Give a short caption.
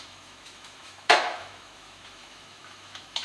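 Mixer-grinder jar and its parts knocking and clicking as they are handled and fitted together: about half a dozen short, sharp knocks spread out, with quiet between.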